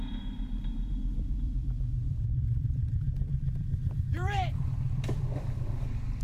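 A low, steady rumble, with a person's short wavering cry that rises and falls in pitch about four and a half seconds in.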